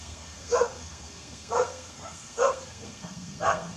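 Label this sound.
dog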